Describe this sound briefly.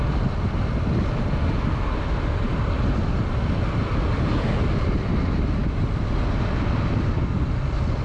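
Motorcycle on the move: the engine runs under a steady, heavy rush of wind over the microphone.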